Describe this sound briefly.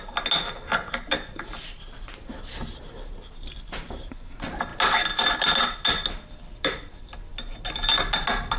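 Steel Allen key working the set screws in a KingSong KS18XL's pedal hinge: several bursts of small metallic clicks and clinks as the key turns and shifts in the screws, with quieter pauses between.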